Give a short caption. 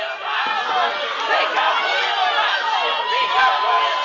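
A crowd of spectators chattering and shouting, with many voices, adults and children, overlapping throughout.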